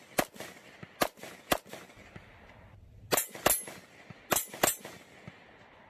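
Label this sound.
pistol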